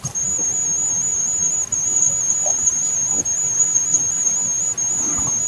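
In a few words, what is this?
whine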